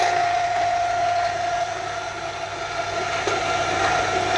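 Screw-type oil expeller pressing mustard seed, driven by a 3 hp electric motor through an inverter. It runs with a steady whine over a constant mechanical hum.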